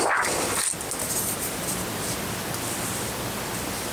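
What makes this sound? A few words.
recording hiss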